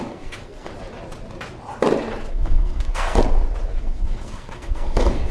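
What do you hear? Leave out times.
Tennis ball struck by rackets during a rally.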